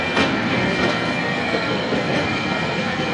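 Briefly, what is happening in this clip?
Freight train passing.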